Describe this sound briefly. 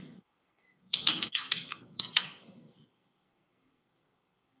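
A woman's voice breaking up over a video call with a poor internet connection: a few clipped, garbled fragments of speech cut apart by dead silences where the audio drops out.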